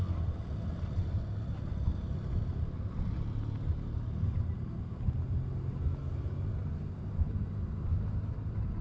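Outdoor seaside ambience: a steady, uneven low rumble of road traffic mixed with wind on the microphone, with no single event standing out.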